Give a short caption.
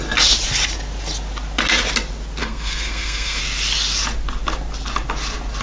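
Plastic CD jewel case and paper booklet being handled.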